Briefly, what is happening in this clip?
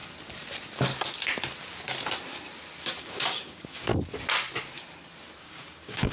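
Cloth rustling as a football shirt is handled and shaken.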